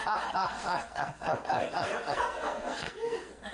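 Laughter at a joke's punchline: chuckles in quick, short pulses that thin out and fade near the end.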